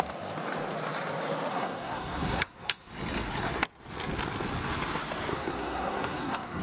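Skateboard on a concrete sidewalk: two sharp board clacks right at the start, then the steady noise of rolling wheels and passing road traffic, broken by several abrupt cuts.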